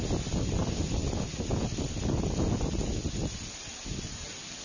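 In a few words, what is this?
rainstorm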